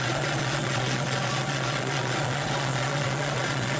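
Miniature steam traction engine running, its single cylinder giving quick, even exhaust beats over a hiss of steam, with a steady low hum underneath.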